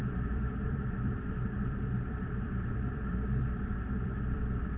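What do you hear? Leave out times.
Steady cockpit noise of an Embraer E190 airliner in descent: a constant rush of air with a deep hum and a few fixed tones, plus a few faint clicks in the latter half.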